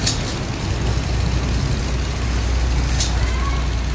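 Steady low hum of pneumatic spray equipment, with two short hisses of air about three seconds apart.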